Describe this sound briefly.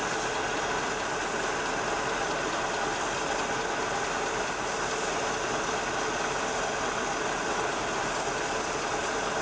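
Tractor-driven paddy threshing machine running steadily at full speed, its drum threshing bundles of rice stalks as they are fed in: a constant loud mechanical whir with a steady hum.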